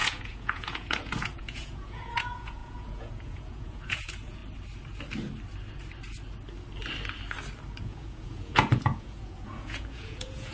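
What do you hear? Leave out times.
Scattered short handling noises and light knocks from pastry and filling being cut and shaped by hand on a kitchen counter.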